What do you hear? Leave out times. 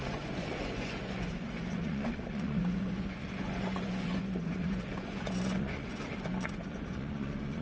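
4x4 engine running at low, steady revs as the vehicle crawls over a rough, stony, puddled track, with scattered rattles and clicks from the bodywork and suspension jolting over the stones.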